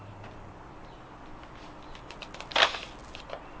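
A corded electric drill's motor hums low and cuts out about a second in, followed by a steady rushing noise and light clicks as it is handled, with a short louder burst near the end. The drill is overheating and smoking at its damaged cord.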